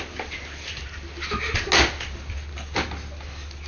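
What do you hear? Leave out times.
Scattered light knocks and bumps of toddlers handling a plastic stool and a plastic tube on a tiled floor, about five in all.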